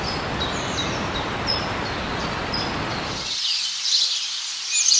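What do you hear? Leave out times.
Forest birds chirping and calling over the rumble and wind noise of a moving open safari jeep.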